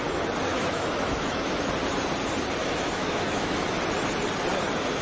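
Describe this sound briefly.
Steady, even rushing background noise with no distinct sounds standing out: the busy open-air ambience of an airport forecourt.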